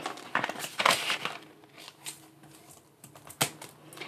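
Soft rustling and crinkling of paper bills and clear plastic binder pockets as cash is tucked into an envelope pocket and the page is turned, mostly in the first half, with a few light clicks, the sharpest a little before the end.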